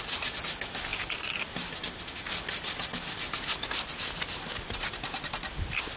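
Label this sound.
woodworking hand tool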